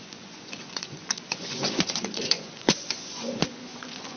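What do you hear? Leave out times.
Plastic Lego Technic parts of the service truck clicking and rattling as it is handled and its outrigger legs are set.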